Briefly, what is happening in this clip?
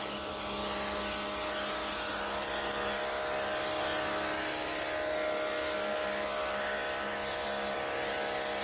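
Electric pressure washer motor running steadily while an MJJC Foam Cannon Pro sprays foam onto a car, over the hiss of the spray.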